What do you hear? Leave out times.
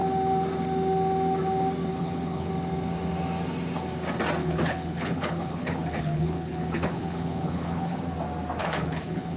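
PC200 hydraulic excavator running under load while digging a ditch in peat, heard from inside the cab.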